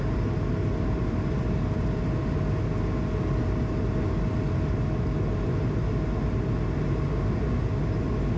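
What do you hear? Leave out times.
Steady cabin noise of an Airbus A220 in flight, heard from inside next to the wing: its Pratt & Whitney PW1500G geared turbofan engines run at a constant level, giving a low, even rush with one steady hum-like tone above it.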